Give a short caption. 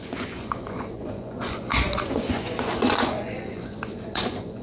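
3D-printed plastic spool-adapter parts being handled and fitted together: a few sharp plastic clicks and light rubbing and tapping.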